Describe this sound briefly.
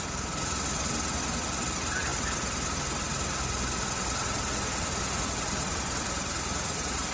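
Police motorcycle engine idling close by, a steady even running sound with a faint steady high tone over it.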